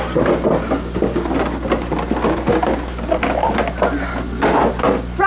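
Rummaging through kitchen cupboards: a run of irregular knocks and clatters as cardboard boxes are tossed onto the floor, over a steady low hum. Near the end comes a short held high-pitched note.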